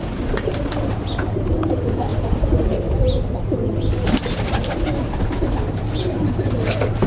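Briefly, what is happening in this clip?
Many domestic pigeons cooing together in a loft as a steady chorus.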